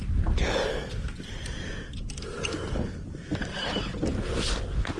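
Wind rumbling on the microphone out on open water, with faint handling knocks and one sharp click about five seconds in.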